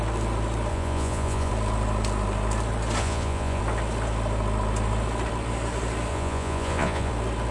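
JCB 3DX backhoe loader's diesel engine running steadily while its backhoe swings a bucket of soil over and dumps it, with a couple of faint knocks about three and seven seconds in.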